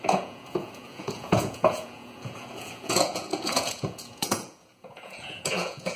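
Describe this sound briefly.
Steel bar clamps being unscrewed and pulled off a plywood press: irregular metallic clanks and clicks, with a few knocks of wood as the clamps and boards are handled.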